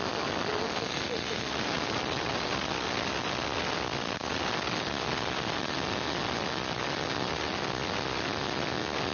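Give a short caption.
MIG/MAG welding arc running continuously while a root pass is laid up a vertical T-joint, with 0.8 mm wire under argon-CO2 shielding gas at about 22 volts and 140 amps. The sound is steady and loud.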